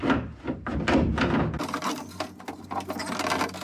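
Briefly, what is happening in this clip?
Window winder mechanism being wiggled off its runners inside a Mini Cooper S Mk3's steel door: metal clicks, knocks and scraping rattles.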